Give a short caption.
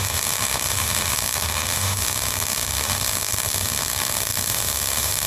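Electric arc welding on steel: a steady crackling hiss from the arc over a constant low hum.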